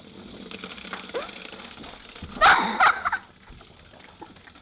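Two short, loud, high-pitched cries about half a second apart, a little under three seconds in.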